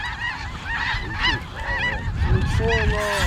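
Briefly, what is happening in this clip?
Snow geese calling: a steady din of high honks from a large flock.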